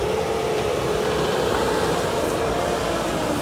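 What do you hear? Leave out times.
Bobcat T770 tracked skid steer's diesel engine working under load while it digs, its pitch wavering up and down.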